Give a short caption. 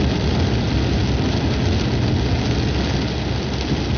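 Heavy rain beating on a car's roof and windshield, heard from inside the cabin as a steady hiss, over the low hum of the car's engine and tyres on the wet road.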